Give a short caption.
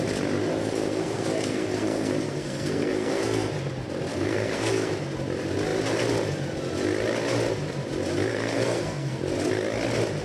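Two motorcycles riding laps inside a steel mesh Globe of Death, their engines rising and falling in pitch over and over as they circle the sphere.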